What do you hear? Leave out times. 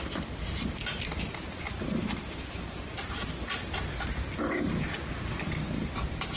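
Ragdoll kitten mewing.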